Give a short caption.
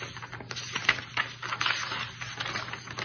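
Paper rustling and crinkling as the pages of a Hobonichi Cousin planner are turned and handled, with a few light taps and clicks.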